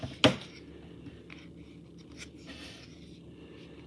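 Trading cards from a 2021 Prestige football pack handled in a stack: a sharp card snap about half a second in, then faint sliding and rustling as the cards are shuffled through.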